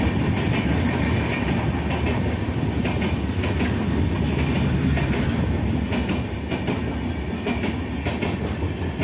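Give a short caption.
Express train with a WAP7 electric locomotive and LHB coaches passing at speed.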